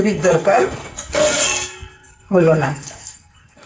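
A woman speaking a few short phrases, with a brief crackling tear about a second in as a jackfruit's stalk is twisted and broken away from the fruit.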